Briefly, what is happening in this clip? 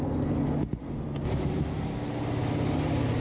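Tank engine running under load, its pitch rising and falling.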